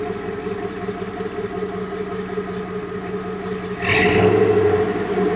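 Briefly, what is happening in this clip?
Chevy pickup engine started and heard at the tailpipe through a newly fitted aftermarket muffler.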